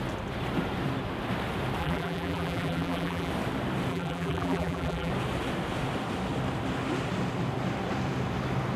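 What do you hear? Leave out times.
Motorboat cruising past at low speed: a steady low engine hum under the continuous rush of its bow wake and churned water.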